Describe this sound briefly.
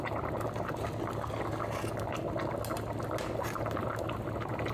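Pot of green split-pea stew with cured pork and chorizo boiling, a steady dense bubbling, with a low steady hum underneath.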